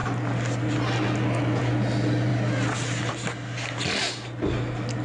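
Paper and packaging rustling as a quick installation guide booklet is handled and lifted out of a router box, with a few light knocks, over a steady low hum.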